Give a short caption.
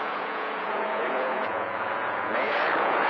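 CB radio receiver hiss on channel 28 skip.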